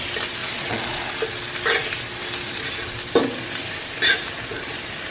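Food sizzling as it fries in a pan, a steady hiss, with three short clatters of a utensil stirring it.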